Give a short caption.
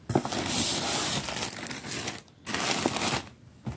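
Plastic packaging and a cardboard box being handled and pulled about: several bursts of crinkling and rustling, with sharp crackles and knocks in between.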